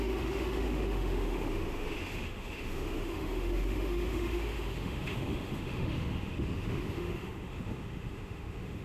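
A large diesel bus engine running as the bus moves on the pier. It is a low rumble, strongest for the first few seconds and then easing into steady vehicle noise.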